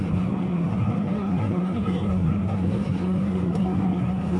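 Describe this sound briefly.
Steady mechanical hum of constant pitch. Over it come a few light clicks and knocks of the steel ladle against the large kadhai as the curry is stirred.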